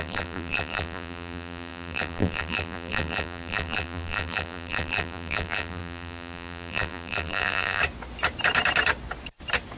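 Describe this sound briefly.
A small plastic toy ticking and clicking lightly and irregularly.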